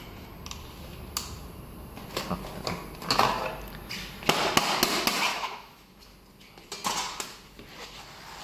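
Hard plastic body panel of an electric scooter being worked loose and pulled off by hand, with scattered clicks and knocks and two louder scraping, rattling stretches about three and a half seconds in and from four and a half to five and a half seconds in.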